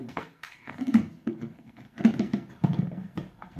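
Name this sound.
vocalisation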